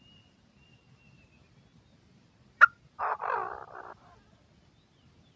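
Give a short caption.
Chinese francolin calls on a lure recording.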